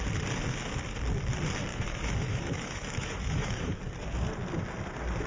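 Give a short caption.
Thunderstorm downpour: heavy rain pouring, with strong wind gusts buffeting the microphone and a deep rumble underneath.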